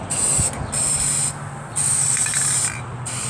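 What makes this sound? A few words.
spray paint can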